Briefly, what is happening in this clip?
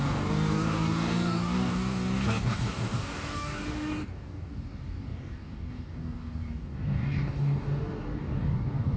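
Race car engine at hard throttle, its note climbing steadily in pitch as it pulls through a gear.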